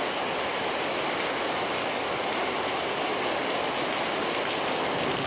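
Heavy rain pouring down in a steady, even downpour.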